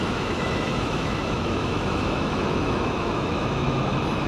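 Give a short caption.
E7/W7-series Shinkansen train running into the platform and slowing, a steady rushing rumble as the cars pass.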